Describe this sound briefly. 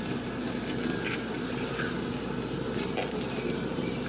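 Newborn Ragdoll kittens suckling at their mother, with scattered small wet clicks and smacks over a steady low rumble.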